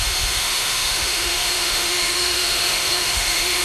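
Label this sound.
hand mixer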